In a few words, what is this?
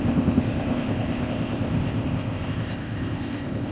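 freight train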